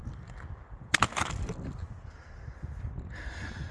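A sharp crack of loose lava rock about a second in, two quick knocks close together, over a low rumble of wind on the microphone.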